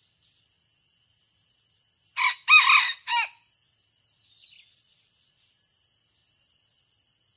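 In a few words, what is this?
rooster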